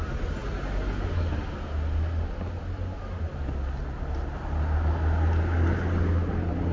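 City street traffic: a steady low engine rumble from vehicles passing close by.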